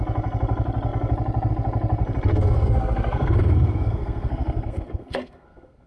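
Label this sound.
motorcycle engine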